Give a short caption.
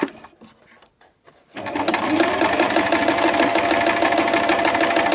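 Electric sewing machine stitching fabric.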